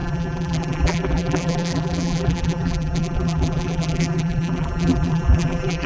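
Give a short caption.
Wind buffeting the microphone over a steady rumble of road traffic and a freight train of hopper wagons rolling by on the rail deck.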